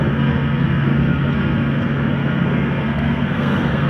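Steady road and engine noise of a moving car heard from inside the cabin, with a constant low drone.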